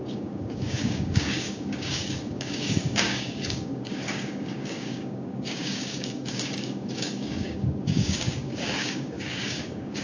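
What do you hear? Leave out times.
Loose plastic LEGO pieces clattering and clinking as a hand sifts through them, a busy string of irregular clicks and short rattles.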